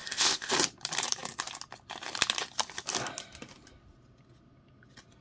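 A Topps baseball card pack's plastic wrapper being torn open and crinkled by hand, a crackly rustle that dies away about three and a half seconds in. A few faint ticks follow.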